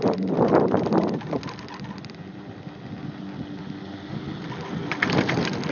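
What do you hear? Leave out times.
Wind buffeting the microphone on a moving Doppelmayr detachable chairlift, in gusts, with the faint hum and clicking of the lift as the chair passes a tower.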